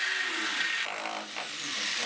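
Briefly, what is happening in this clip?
Angle grinder cutting into a concrete wall, its disc grinding steadily under load.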